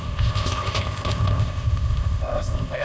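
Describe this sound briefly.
2019 Ford Ranger's 2.3-litre EcoBoost four-cylinder running at low speed as the pickup crawls down a rocky trail.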